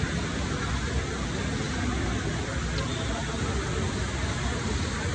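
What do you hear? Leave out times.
Steady wash of background noise in a large, busy indoor hall, with faint, indistinct crowd voices mixed in.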